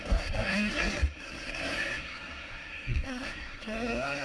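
KTM 125 SX's single-cylinder two-stroke engine being ridden hard on a motocross track, its revs climbing and falling with the throttle. The revs drop off about a second in and pick up again about three seconds in, with heavy low thumps near both points.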